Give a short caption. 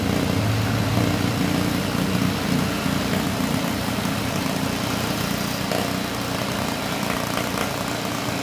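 Electric jigsaw running steadily, its reciprocating blade cutting through a clear acrylic sheet.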